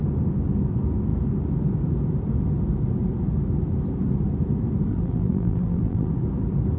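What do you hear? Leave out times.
Steady, deep cabin noise of an Airbus A320 in flight, the drone of its engines and airflow heard from a passenger seat inside the cabin.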